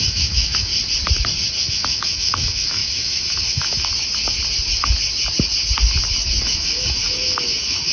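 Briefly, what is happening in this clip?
A steady chorus of insects shrilling, a continuous high, finely pulsing drone.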